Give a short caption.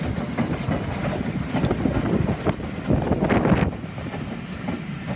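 A mainline steam locomotive and its train moving past.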